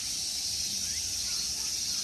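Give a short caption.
Summer insect chorus: a steady high-pitched buzzing.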